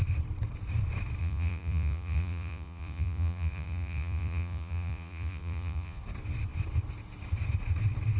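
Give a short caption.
Rigid inflatable boat running at speed: a steady, loud low rumble of engine, hull and rushing water and wind. It is muffled, heard through the camera's waterproof housing.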